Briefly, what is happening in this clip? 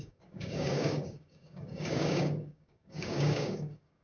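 A zebra roller blind being raised by hand.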